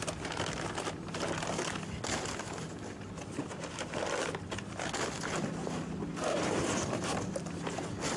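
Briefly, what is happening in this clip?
Newspaper packing and a cardboard box crinkling and rustling as the wrapping is pulled off metal ladles, in a steady run of irregular crackles.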